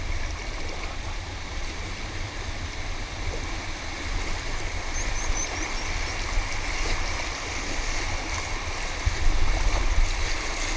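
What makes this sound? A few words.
river rapids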